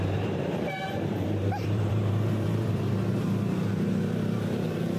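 Street traffic: a steady engine drone from trucks and other vehicles on the road, with a second, higher engine note coming in about two seconds in.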